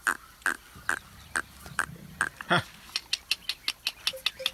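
Camel neck bells clanking as the camels move, at about two strikes a second, then quickening to about five a second, with one louder clank about halfway through. A low camel grumble sounds underneath in the first half.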